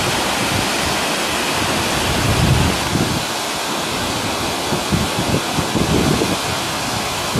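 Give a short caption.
Ōtodoro Falls: water pouring over rock ledges into a plunge pool, a steady, even rush of falling water. Irregular low rumbles of wind on the microphone run under it.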